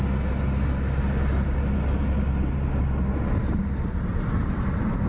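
Road and engine noise inside a moving taxi: a steady low rumble with tyre hiss.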